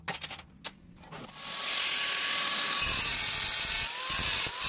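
A power tool cutting or grinding metal. It comes up loud about one and a half seconds in, after a few light clicks, and runs steadily as a dense high hiss with a faint whine.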